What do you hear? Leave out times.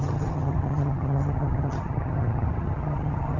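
Steady low outdoor rumble.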